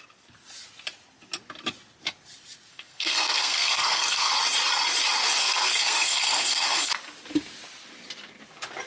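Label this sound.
coffee grinder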